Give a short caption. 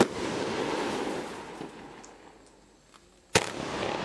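A 500 g, 22-shot consumer fireworks cake firing.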